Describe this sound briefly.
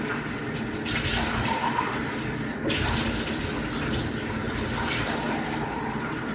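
Water running from a bathtub tap and splashing in the tub as a dog is rinsed.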